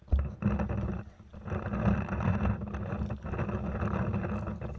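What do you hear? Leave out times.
Uneven rumbling rustle of wind and handling noise on a body-worn action camera's microphone as the player moves along a brushy trail.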